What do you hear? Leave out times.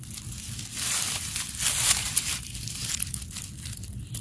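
Irregular rustling and crinkling of dry leaves, twigs and undergrowth underfoot while walking through forest.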